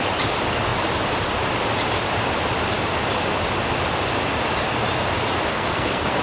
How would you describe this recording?
Birds, Sound of water, Zoom H2n MS+XY